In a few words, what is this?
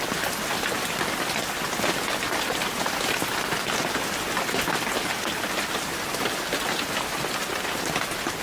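rain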